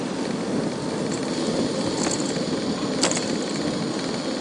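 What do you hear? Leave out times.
City street traffic and road noise heard from a moving bicycle, a steady rushing.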